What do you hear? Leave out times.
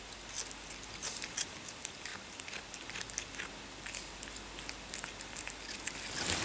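Cat chewing and crunching diced cucumber from a plate: a scatter of faint, small crunching clicks.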